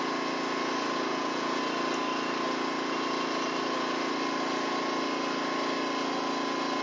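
Steady background noise: an even hiss with a faint constant high-pitched whine and no distinct events.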